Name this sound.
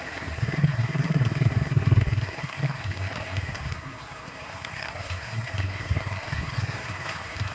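motorcycle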